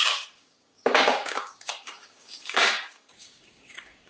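Plastic packaging crinkling and rustling in three short bursts as it is handled and pulled open to unpack a new tool.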